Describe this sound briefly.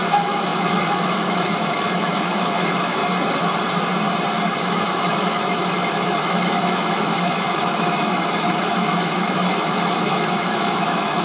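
A diesel engine idling steadily with a whine, its drone unchanging throughout.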